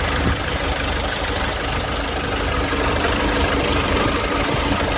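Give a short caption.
Nissan Cabstar's diesel engine idling steadily.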